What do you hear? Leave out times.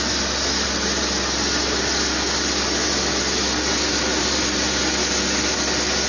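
Rotovac rotary hot-water extraction carpet cleaner running as it is worked across carpet, its vacuum pulling water out while the head spins. A steady rush of suction with a low, even motor hum.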